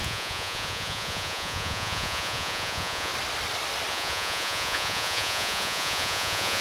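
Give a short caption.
Steady rushing of water at a canal lock, with wind buffeting the microphone in an uneven low rumble.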